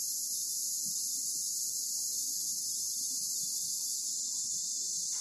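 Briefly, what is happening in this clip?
Steady, high-pitched drone of an insect chorus, unbroken throughout.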